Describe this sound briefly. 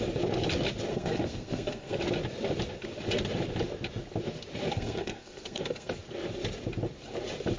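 Close, irregular rustling and clattering with light clinks of metal, from the harness and the glider's cockpit fairing being moved and handled.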